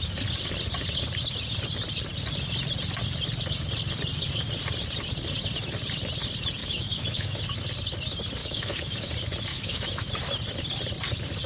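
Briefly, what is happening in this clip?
A large brood of young village chicken chicks peeping all together, a dense chorus of high, short peeps.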